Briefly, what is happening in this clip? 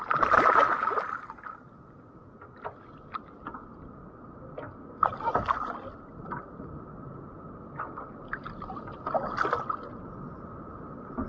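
Sea water sloshing and splashing against the side of a fishing kayak as a hooked snapper is drawn up alongside.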